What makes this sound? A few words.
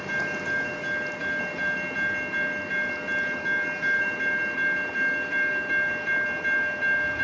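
crossing bell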